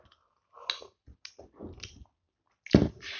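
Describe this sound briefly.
Close-up eating sounds.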